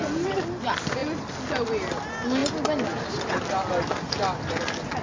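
Several people's voices overlapping, talking and calling out without clear words. There is a single sharp knock just after the start.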